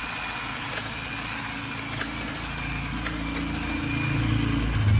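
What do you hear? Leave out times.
Parkside PGSA 4 A1 cordless 4 V hedge trimmer running, its reciprocating hedge blade buzzing with a steady high whine as it cuts through shrub stems.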